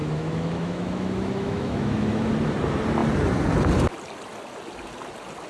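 Jeep Wrangler's engine pulling up a gravel road toward and past, its pitch rising and growing louder, over tyre noise. About three and a half seconds in it cuts off abruptly to the steady rush of a shallow creek.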